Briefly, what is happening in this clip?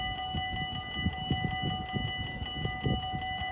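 Dutch level-crossing warning bell ringing steadily while the barriers are down, the signal that a train is approaching.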